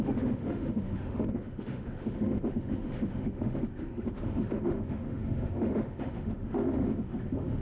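Caledonian Sleeper train running at speed, heard from inside a carriage: a steady low rumble of wheels on rail, with occasional clicks over rail joints.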